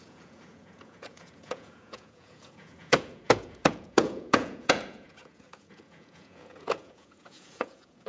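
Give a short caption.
Lincoln Navigator's plastic door-sill trim panel being struck by a gloved hand to snap its tabs into place.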